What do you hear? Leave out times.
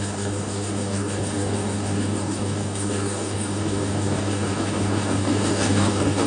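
Old toolmaker's lathe running under power with its flat-belt drive, the tool turning a taper on a spinning cast aluminium cylinder: a steady machine hum under the hiss of the cut.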